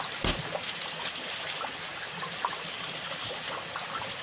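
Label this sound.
knocks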